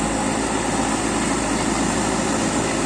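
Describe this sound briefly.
JCB 3DX backhoe loader's diesel engine running steadily under work as the machine pushes soil with its front loader bucket and drives about.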